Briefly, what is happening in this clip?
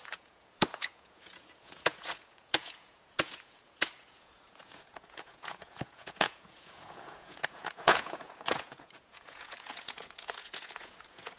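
Hatchet chopping into a dead birch log.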